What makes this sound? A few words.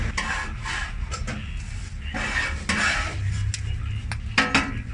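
spatula on griddle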